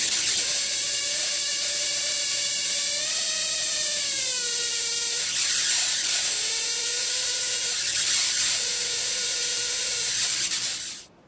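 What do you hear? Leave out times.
High-voltage spark gap firing continuously, a loud harsh crackling buzz of rapid repeated discharges as air flow and a magnetic field blow the arc out and it re-strikes.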